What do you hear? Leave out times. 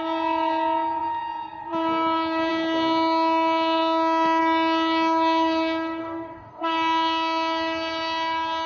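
Horn of a WAP-5 electric locomotive sounding three long blasts, each a steady single pitch.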